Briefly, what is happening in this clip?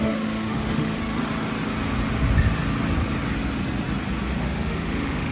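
Steady low rumble of distant road traffic, with a faint steady hum.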